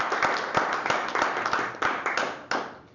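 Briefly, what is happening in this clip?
Audience applauding.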